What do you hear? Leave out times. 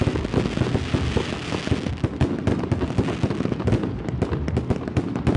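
Fireworks display: a dense, continuous barrage of aerial shell bursts and crackling pops, with stretches of hissing crackle that come and go.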